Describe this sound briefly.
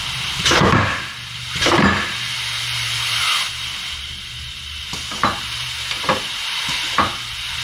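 Compressed air hissing steadily from the air-shift lines of an Eaton 13-speed transmission, air leaking at the fittings.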